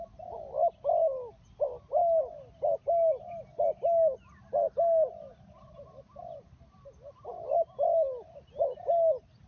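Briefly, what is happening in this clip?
Spotted dove cooing.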